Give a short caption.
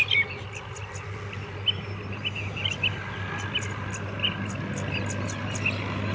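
Several common mynas calling: a busy, irregular mix of short whistles, sharp clicks and chattering notes.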